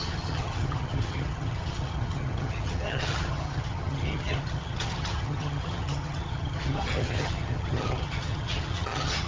room window, Gojo Guest House Annex, Kyoto - quiet evening
wooden walls atmosphere, italian neighbors, bicyclist outside, night crickets, passers by